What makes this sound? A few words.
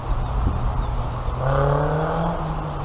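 tennis racket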